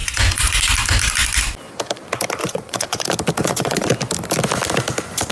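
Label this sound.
fingernail tapping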